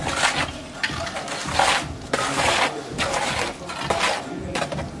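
A metal hand tool scraping and rasping against firebrick in a series of short strokes, about one every half to three-quarters of a second.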